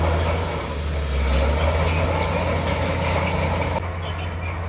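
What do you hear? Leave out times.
Komatsu bulldozer's diesel engine running with a steady low drone while its steel crawler tracks clank and squeal as it pushes stone.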